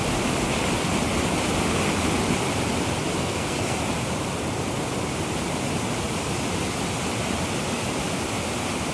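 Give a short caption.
A mountain waterfall and its torrent pouring over rocks.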